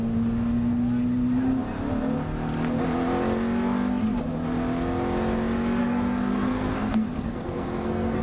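Ferrari F430's V8 accelerating hard through the gears, heard from inside the cabin. The engine note climbs in each gear and drops sharply at upshifts about one and a half, four and seven seconds in, with a short click at the last shift.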